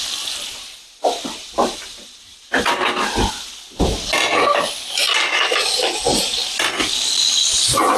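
Prawns sizzling as they sear in a frying pan with green sauce and garlic. A spatula scrapes and knocks against the pan now and then, thickest in the second half.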